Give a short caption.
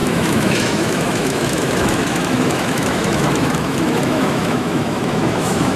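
Model DB V 100 diesel locomotive running along a model railway track, pulling a train of passenger coaches, a steady rolling train noise, over background chatter of voices.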